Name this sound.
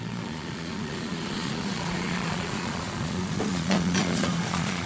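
engine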